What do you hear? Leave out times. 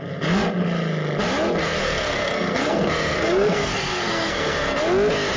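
C5 Corvette's LS V8 running through a hand-built valved exhaust with Valvetronic mufflers, idling between two bursts of revving.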